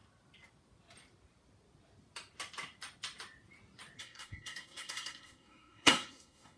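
Small clicks and light rattles of plastic and metal parts being handled on an RC truck's chassis, with one sharper click about six seconds in.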